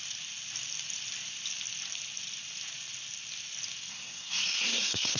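Chapli kebabs, minced-meat patties topped with tomato slices, sizzling steadily as they shallow-fry in hot oil. The sizzle turns suddenly louder about four seconds in, followed by two sharp clicks.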